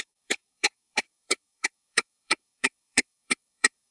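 Quartz wall clock ticking fast and evenly, about three sharp ticks a second.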